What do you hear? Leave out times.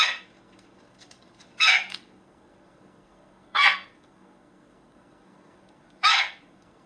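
Small green parrot squawking.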